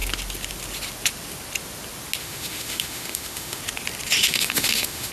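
Tissue foil paper crinkling and crackling between the fingers as it is pressed and folded, in scattered small crackles with a denser run near the end.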